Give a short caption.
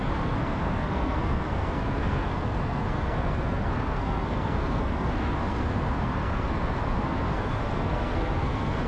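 A car driving along at a steady speed: even tyre and wind noise.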